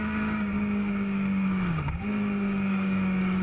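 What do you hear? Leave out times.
Sport motorcycle engine running at high revs on a racetrack, with wind rush.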